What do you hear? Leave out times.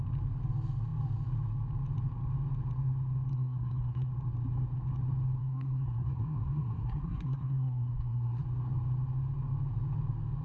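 ATV engine running at a steady pace while riding over a rough dirt trail, with scattered clicks and knocks from the machine bouncing over the bumps.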